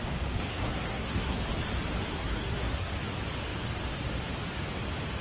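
Waterfall falling into a rocky pool: a steady rush of water.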